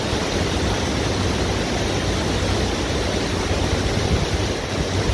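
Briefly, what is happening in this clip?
Steady rushing of river rapids, an even roar of fast-flowing water.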